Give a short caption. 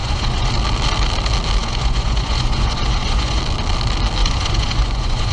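Steady, loud road and engine noise from inside a car driving on a wet road, with a heavy low rumble.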